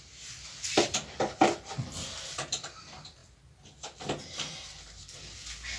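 Handling noises: a quick run of short knocks and rustles about half a second in, a few more about three and a half seconds in, over a faint low hum.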